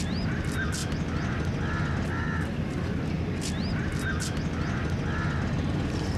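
Birds calling: short calls, some coming in pairs, recurring every second or two, with a few high thin chirps, over steady low background noise.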